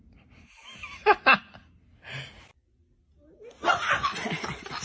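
People laughing: two short, sharp bursts of laughter and a smaller one, then after a brief pause a longer run of laughter.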